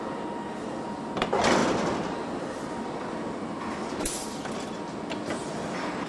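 Car assembly line noise: a steady factory background with a short loud rush of noise about one and a half seconds in and a sharp metallic clank just after four seconds, with a few lighter knocks from the door-handling tooling.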